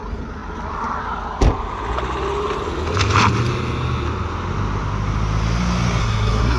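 A car door shuts with a loud thud about one and a half seconds in, followed by a lesser knock. Then the car's engine runs and pulls away, its low hum rising and falling as it gathers speed.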